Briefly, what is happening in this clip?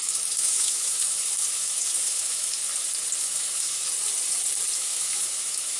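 Sliced onions sizzling as they fry in hot oil in a black iron karai, with a metal spatula scraping and clicking against the pan as they are stirred.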